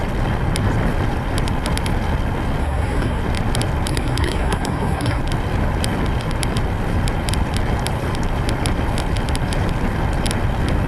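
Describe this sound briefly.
Road bike rolling steadily along an asphalt path, heard from a camera on the bike: a constant low rush of wind on the microphone and tyre noise, with many small irregular rattling clicks over it.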